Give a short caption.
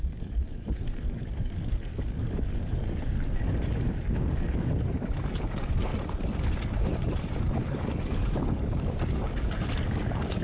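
Wind buffeting the microphone as a mountain bike descends a dirt trail, mixed with tyre noise and the rattle and clatter of the bike over rough ground.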